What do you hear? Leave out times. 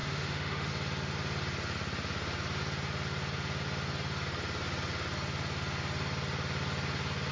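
Cub Cadet riding lawn mower's engine running steadily while the homemade front-end loader's hydraulics are worked.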